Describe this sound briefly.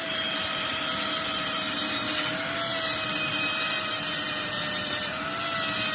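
Electric angle grinder grinding the inside of a cast-iron tractor differential housing. Its motor whine rises and falls as the disc bites into the metal.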